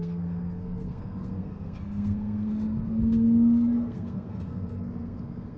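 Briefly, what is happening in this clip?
Tram in motion: the electric drive's whine shifts and rises in pitch as it picks up speed, over a steady wheel-on-rail rumble.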